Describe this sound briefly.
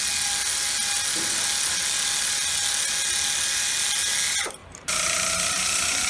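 Handheld pneumatic ratchet driving a hex bit into the bolts of a gearbox housing, running with a steady high whine.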